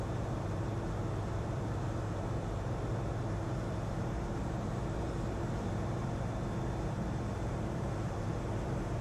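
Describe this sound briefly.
Single-engine light aircraft's piston engine and propeller running steadily at takeoff power through the ground roll, liftoff and climb, heard from inside the cockpit.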